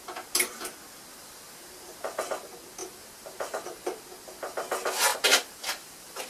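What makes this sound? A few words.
compressor parts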